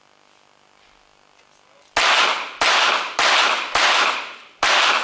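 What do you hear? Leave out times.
A five-shot rapid fire pistol series from a .22 Short target pistol.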